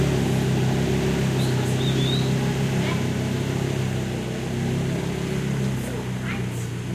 Lambo Start Up Sound
Starting a Lamborghini Huracán EVO Spyder.
Recorded on a Tascam DR-07 with the internal mics. There are some kids in the background later on, but the startup should be clean...
Engine, Idle, lamborghini, Start, Transportation